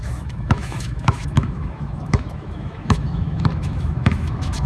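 Basketball dribbled on a hard outdoor court: about eight sharp bounces at an uneven pace, roughly one every half second with a longer gap in the middle.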